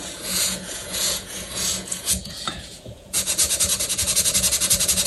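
Fibre-tipped pen tip scratching across paper: slow wavy strokes come as soft swells, then from about three seconds in it turns to quick back-and-forth scribbling, about nine strokes a second, as a small patch is filled in.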